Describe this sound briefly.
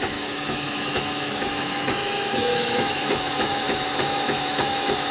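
MakerBot Replicator 3D printer printing: its stepper motors sing in short tones that jump in pitch as the print head and platform move, over a steady whir from the extruder's cooling fans.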